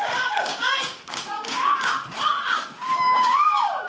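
A group of performers in a Samoan seated group dance, clapping and slapping in rhythm about three times a second while chanting and shouting calls. Near the end comes one long held shout that rises and then falls.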